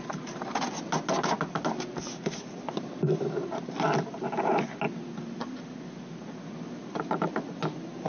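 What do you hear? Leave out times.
Vellum and scrap paper being handled and tapped as gold embossing powder is shaken off.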